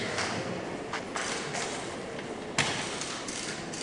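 Room ambience with a low murmur of voices and several sharp clicks, the loudest nearly three seconds in.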